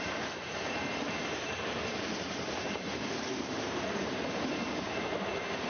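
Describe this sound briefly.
Freight cars of a mixed train (grain hoppers and tank cars) rolling past at track speed: a loud, steady clatter and rumble of steel wheels on the rails, with a thin high steady tone running through much of it and a few sharper knocks.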